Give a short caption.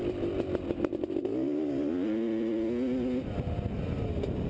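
1985 Honda CR500's 500 cc two-stroke single-cylinder engine under way off-road, revving up and down over and over as the throttle is opened and closed.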